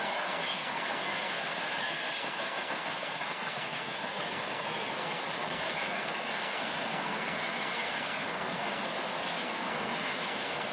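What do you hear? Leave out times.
Freight wagons (tank cars and open wagons) rolling past close at speed, a steady loud rumble with the clickety-clack of wheels over rail joints.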